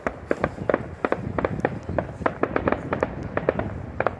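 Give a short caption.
Aerial fireworks bursting overhead.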